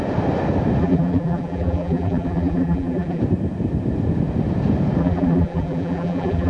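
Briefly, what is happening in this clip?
Class 47-hauled passenger train running at speed, heard from aboard: a steady, even rumble of wheels on the rails and running noise as it passes through short tunnels.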